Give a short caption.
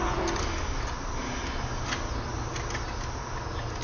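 Light clicks and rattles of metal and plastic parts as the disc platters and a sheet-metal plate of a Blaupunkt 6-disc in-dash CD changer mechanism are handled and fitted back in place, over a steady low rumble.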